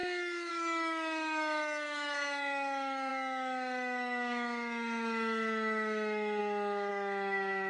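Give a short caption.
Loud civil-defense siren wailing.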